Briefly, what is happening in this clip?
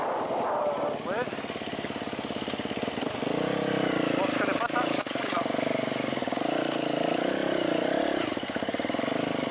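Enduro dirt bike engine running while riding along a trail, its note rising and falling with the throttle.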